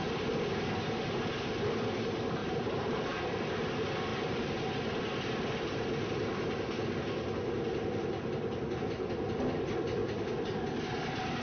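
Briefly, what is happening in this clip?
Industrial wood chipper and its log-feed conveyor running, a loud, steady mechanical din as logs are drawn into the spiked feed rollers.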